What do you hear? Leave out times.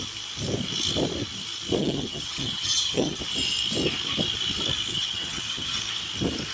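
Kubota M6040SU tractor's diesel engine running under load while pulling a rotary tiller through dry soil, with an uneven low rumble.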